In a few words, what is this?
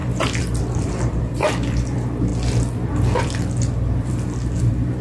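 cutlery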